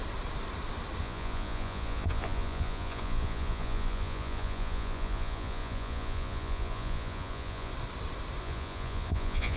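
Mountain stream rushing over rocks in small cascades, a steady rush of water. Two short sharp knocks cut through it, about two and nine and a half seconds in.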